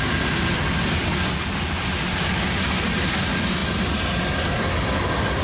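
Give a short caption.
Freight train rolling past close by: a steady low rumble of steel wheels on rail, with clickety-clack of trucks over rail joints.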